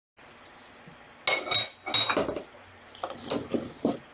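Metal hand wrenches clinking and clattering together as they are set down and picked up, several sharp knocks, some with a brief metallic ring.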